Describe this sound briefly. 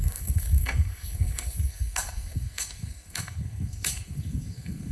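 Footsteps on a gravel trail under a low rumble of wind or handling on the microphone.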